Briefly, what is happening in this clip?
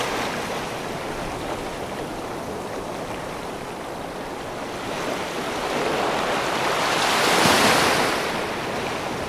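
Sea surf washing onto a beach: a steady hiss of waves that swells as each one comes in.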